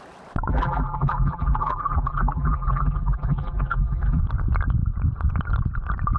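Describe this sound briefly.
Forest brook recorded with the camera held underwater.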